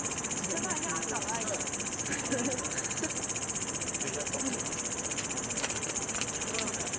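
Night insects, crickets or similar, trilling in a steady, high, rapidly pulsing chorus, with faint distant voices underneath.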